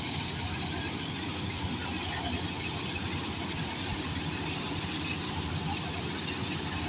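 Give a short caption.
Fieldking crawler combine harvester running steadily while it cuts grain, engine and machinery together, with faint thin high tones over the engine.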